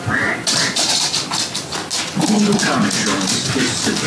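Small dogs playing on a hardwood floor, their claws clicking and scrabbling in quick runs, with a few short whimpers.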